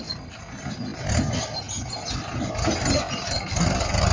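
Sparklers burning with an uneven fizzing crackle over a low rumble. The sound cuts off abruptly near the end.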